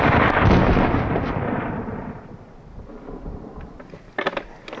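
A gunshot's report rolling away in a long echo that fades over about three seconds, followed near the end by a few sharp clicks.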